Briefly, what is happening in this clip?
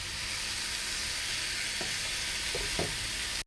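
Grated carrot, courgette, potato and onion sizzling steadily in olive oil in a frying pan, stirred with a wooden spatula that scrapes the pan a few times.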